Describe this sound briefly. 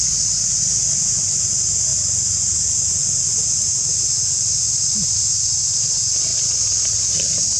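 A steady, high-pitched chorus of insects buzzing without a break, over a faint low rumble.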